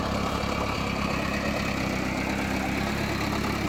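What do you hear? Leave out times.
Mahindra Arjun Novo 605 DI-i tractor's four-cylinder diesel engine running steadily under load, pulling a seed drill through ploughed soil.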